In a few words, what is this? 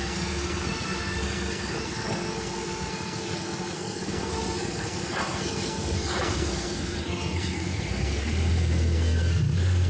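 excavator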